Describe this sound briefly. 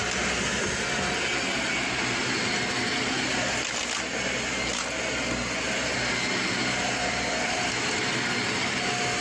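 Dyson Ball upright vacuum cleaner running steadily as it is pushed back and forth over carpet.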